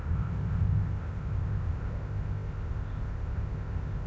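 Steady low rumble of background noise, unchanging throughout.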